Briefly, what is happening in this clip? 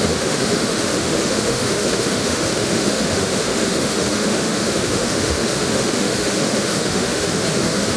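Niagara Falls water pouring over the brink: a steady, dense rushing.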